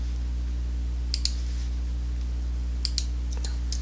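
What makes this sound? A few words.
computer mouse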